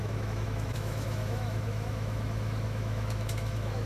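Fishing boat's engine running steadily with a low hum, over a steady rushing noise.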